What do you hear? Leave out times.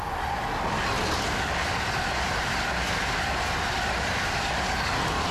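An Amtrak Acela high-speed electric trainset passes close by at speed: loud rushing wheel and air noise with rapid clickety-clack over the rails.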